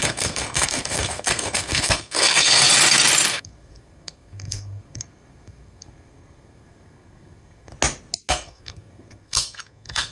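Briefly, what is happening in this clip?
Hands unpacking a toy: scattered light clicks and taps of plastic and cardboard packaging.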